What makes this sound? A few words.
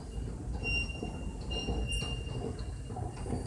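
metal squeak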